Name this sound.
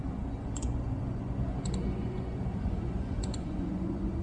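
computer mouse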